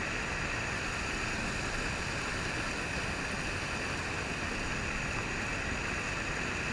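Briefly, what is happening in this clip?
Steady rush of a river's riffles and rapids.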